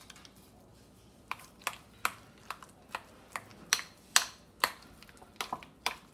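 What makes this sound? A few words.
spoon and bowl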